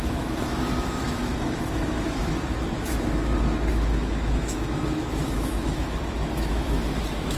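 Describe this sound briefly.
Steady low hum of a Scania R tractor unit's diesel engine idling.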